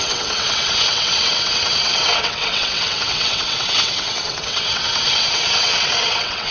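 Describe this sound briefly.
Wood lathe turning a wooden blank while a hand-held turning chisel shaves it to a round cylinder.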